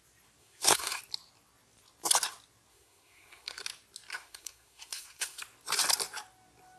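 Close rustling handling noise: three short, loud scrapes, about a second in, near two and a half seconds and at six seconds, with lighter clicks and rustles between them.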